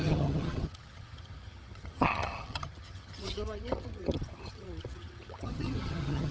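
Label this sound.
wind noise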